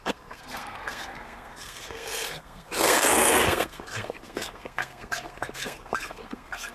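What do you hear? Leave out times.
A person eating ramen noodles.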